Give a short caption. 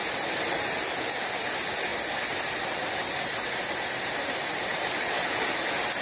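Heavy rain pouring down and drumming steadily on corrugated metal carport roofs.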